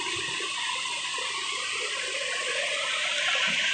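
Swollen, muddy floodwater rushing steadily in a stream in spate after heavy rain.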